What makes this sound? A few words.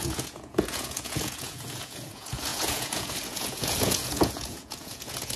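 plastic wrap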